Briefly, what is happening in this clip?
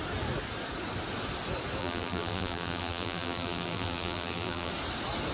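The Great Falls of the Passaic River rushing in a steady, even roar of falling water.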